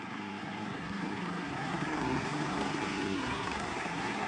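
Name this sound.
van engine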